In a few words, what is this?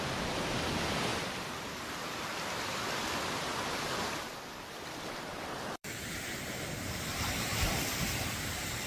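surf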